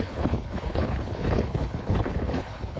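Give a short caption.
Wind buffeting the microphone at the open door of a moving express train, over the steady rumble and clatter of the LHB coach running on the track.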